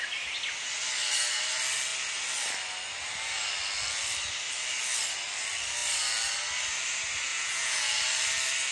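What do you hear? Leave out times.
A distant brush cutter's small engine running, its pitch rising and falling as the throttle and cutting load change.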